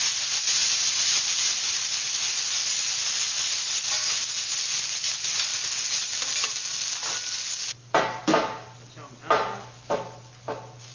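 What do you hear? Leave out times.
Bean sprouts sizzling on a hot teppanyaki steel griddle.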